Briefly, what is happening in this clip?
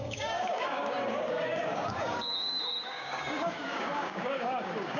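Volleyball match in an echoing gym: players and spectators shouting and cheering over the thuds of the ball being hit and bouncing.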